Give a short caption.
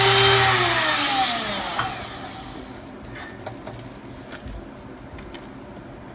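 Jeweller's flex-shaft rotary tool spinning up to a whine over a low motor hum, its speed wavering a little as a bristle brush polishes a silver bolo tie setting.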